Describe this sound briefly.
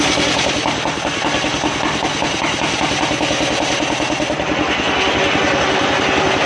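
Engine-driven circular saw bench running, its large disc blade ripping a soft kapok log lengthwise into boards. The engine's steady run is broken by several stretches of rapid, even pulsing while the blade is cutting.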